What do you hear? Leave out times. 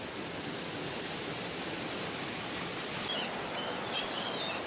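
Rough sea surf: storm waves breaking against concrete breakwater blocks and washing up the beach, a steady rushing noise.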